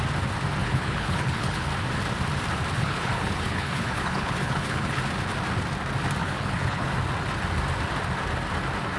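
Heavy downpour pelting a moving car's roof and windshield, heard from inside the cabin as a steady hiss over a low rumble of engine and road noise.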